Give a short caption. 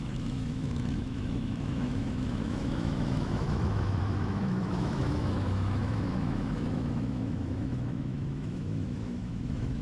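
Petrol walk-behind lawn mower engine running steadily while cutting grass, growing louder and fainter in slow swells as the mower is pushed up and down the lawn.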